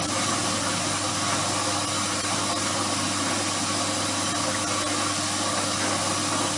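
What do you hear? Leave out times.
Zanussi Electrolux 1200 6kg front-loading washing machine running on test, giving a steady, unchanging hiss with a faint low hum underneath.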